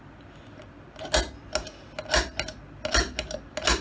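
Small hand tool knocking and clicking against a knife handle's brass pins: about six sharp, unevenly spaced strikes beginning about a second in, the first the loudest.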